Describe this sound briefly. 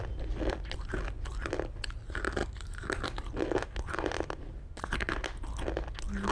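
Hard, chalk-like white sticks being bitten and chewed right at a close microphone: a continuous run of sharp, dry, irregular crunches.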